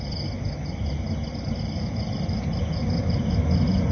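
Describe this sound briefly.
Night chorus of insects.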